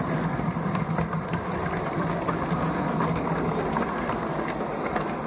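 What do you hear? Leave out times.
LGB G-scale model train with a rack-and-pinion electric locomotive running along its track, heard from on board: a steady motor and wheel whirr with small clicks over the rail joints and a couple of sharper clicks.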